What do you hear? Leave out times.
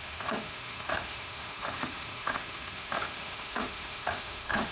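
Wire whisk clinking irregularly against a glass mixing bowl as it beats a biscuit-mix batter, over a steady sizzle from a frying pan on the stove.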